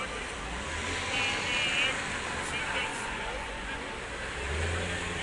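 Busy city street ambience: road traffic running with voices of passers-by in the background. A single sharp click comes right at the start, and a brief wavering high-pitched sound comes about a second in.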